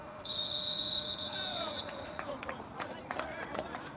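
A referee's whistle blown in one long, shrill blast of about a second and a half, starting about half a second in. Voices calling out follow.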